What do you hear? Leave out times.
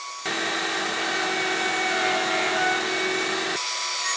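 Router motor of a horizontal mortiser running at speed as its bit cuts a mortise into a cherry leg: a steady high whine with a hiss of cutting.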